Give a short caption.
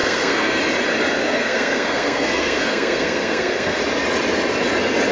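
A long freight train of empty steel hopper cars rolling past, a steady, loud rumble and rattle of wheels on rail, with a thin high wheel squeal running underneath.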